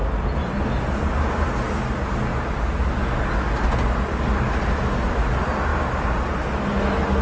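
Severe wind gusting against the microphone as a heavy, uneven low rumble, over the steady noise of city traffic. A low, steady engine hum joins about six and a half seconds in.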